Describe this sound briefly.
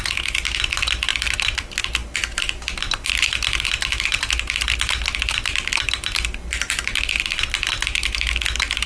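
Fast continuous typing on a Keychron Q1 Pro Wireless mechanical keyboard with KSA double-shot PBT keycaps: a dense run of keystroke clacks with a few short pauses.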